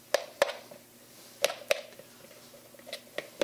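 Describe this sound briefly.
Metal fork mashing hard-boiled egg yolks in a plastic mixing bowl: about ten sharp, irregularly spaced taps and clicks as the fork strikes the bowl.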